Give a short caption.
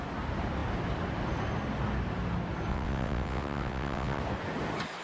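Road traffic with a city bus's engine running close by: a steady low rumble over the hiss of passing cars.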